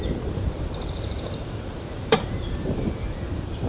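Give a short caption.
Footsteps on a gravel drive under a steady low rumble, with small birds chirping and trilling.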